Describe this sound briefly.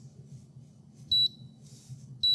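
Four short high beeps.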